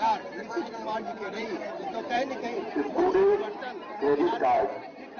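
Speech: a man talking, with chatter from other voices around him.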